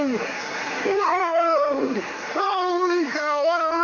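A person yelling several long, high, wavering wordless cries over splashing and rushing white water as a canoe is paddled through rapids.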